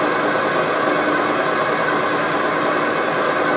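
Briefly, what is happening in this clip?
Milling machine spindle turning a homemade carbide-insert face mill at about 600 rpm, taking a light 0.1 mm facing cut across a steel block under power feed. It is a steady machine whine with little cutting noise, the sign of a clean cut.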